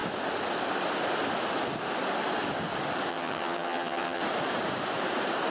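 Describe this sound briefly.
Mountain waterfall and the rocky torrent below it, water rushing and splashing over boulders in a steady roar.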